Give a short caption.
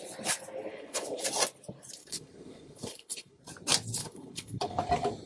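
Masking tape being peeled off a wooden chair frame and crumpled in the hand: faint crinkling and short rips with scattered small clicks.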